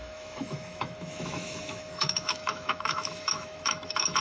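Light metal clicks and rattles as a freshly machined aluminium piston is handled and lifted out of a lathe chuck. The clicks come quick and irregular from about two seconds in, over a faint steady hum.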